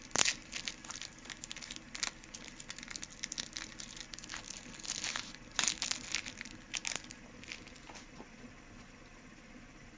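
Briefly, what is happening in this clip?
The plastic wrapper of a mini Bounty chocolate bar being crinkled and pulled open by hand.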